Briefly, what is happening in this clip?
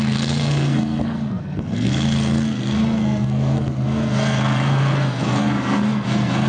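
Monster truck's engine running under throttle as it drives across a dirt field, its note dipping and climbing again a couple of times as the throttle changes.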